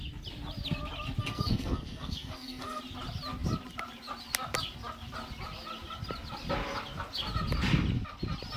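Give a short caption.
A hen and her chicks calling.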